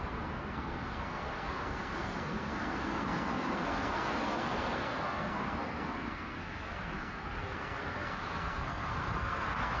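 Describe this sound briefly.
Jet airliner engines at taxi power: a steady rumble and hiss that swells and eases a few times.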